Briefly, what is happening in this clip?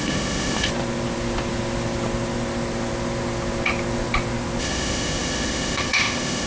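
Fingers snapping, about six separate snaps at an uneven pace: two faint ones.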